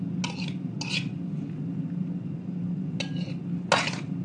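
A metal spoon scraping and clinking on a ceramic plate as diced salad vegetables are pushed off it, in four or so short strokes, over a steady low hum.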